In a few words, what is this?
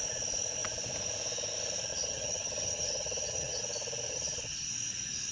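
toad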